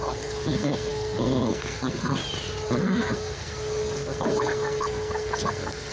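Cayuga ducks quacking: short calls repeated about once a second.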